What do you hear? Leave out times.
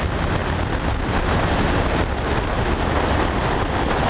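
Motorcycle riding at steady road speed: the engine running under a constant rush of wind on the microphone, deep and unbroken throughout.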